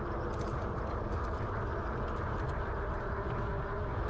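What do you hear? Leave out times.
Loud steady rush of wind and road noise while riding along a road.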